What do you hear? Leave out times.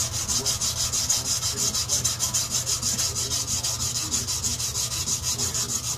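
Hand sanding a wooden knife handle.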